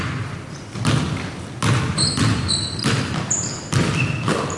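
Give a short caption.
Basketball bouncing on a hardwood gym floor in irregular dribbles, each bounce echoing in the hall, with sneakers squeaking on the court between them.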